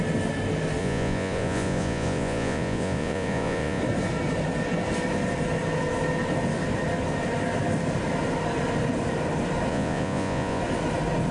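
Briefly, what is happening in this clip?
ЭП2Д electric multiple unit heard from inside the carriage while running at speed: a steady rumble of wheels on rail, over which several thin whining tones drift slowly in pitch, with an occasional click.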